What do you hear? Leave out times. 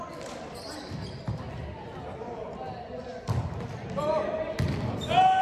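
Indoor volleyball rally in a large gym: players' voices calling and shouting over one another, with repeated sharp thumps of the ball being struck and hitting the floor.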